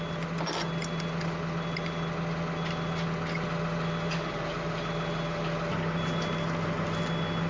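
Steel shims and bolt on the excavator quick-fit bracket being handled, giving a few faint metallic clicks, the clearest about half a second in. Under them runs a steady low machine hum and a faint high beep that repeats on and off.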